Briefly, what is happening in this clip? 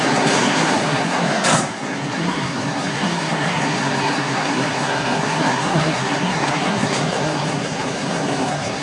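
Fiat ALn 668 diesel railcar running along the line, heard from inside its driver's cab: a steady engine hum and rolling noise.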